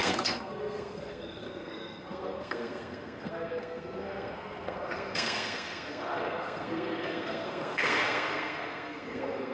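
Gym weights clanking, echoing through a large hall over indistinct voices: sharp knocks right at the start, another loud crash about five and a half seconds in, and the loudest crash about eight seconds in, which rings on and fades.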